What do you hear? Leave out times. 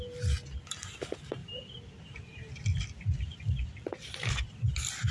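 Stone roller rolled back and forth over crushed biscuit crumbs on a flat grinding stone (shil-nora), making a dull low rubbing in repeated strokes with a few light clicks.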